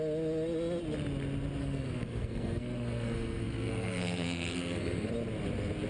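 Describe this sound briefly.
Off-road racing dirt bike engine heard close up from the rider's helmet. The engine is under hard throttle, its pitch climbing and dropping again and again as the rider accelerates and shifts gears.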